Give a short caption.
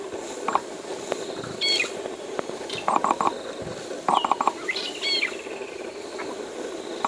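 Bush ambience: birds calling with short, high chirps and several quick runs of three or four pulsed notes, over a steady background noise. A few brief rustles come from elephants moving through the grass close by.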